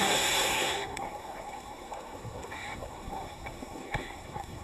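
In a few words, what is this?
scuba regulator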